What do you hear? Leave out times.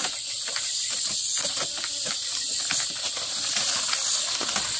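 Bamboo strips clacking and clicking as they are woven into a mat by hand.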